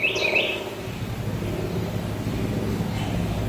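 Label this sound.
bird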